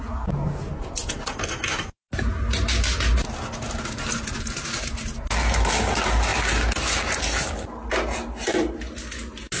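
Close-up clicks, taps and rustles from short clips cut together: a run of sharp clicks, a louder rustling stretch, then a few more taps. Near the end a steady hiss starts abruptly.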